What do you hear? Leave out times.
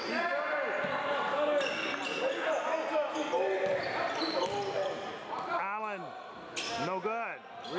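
Basketball being dribbled on a gym's hardwood court.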